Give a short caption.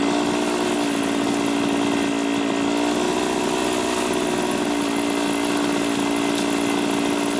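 Small petrol bike engine running loud and steady at high revs on test.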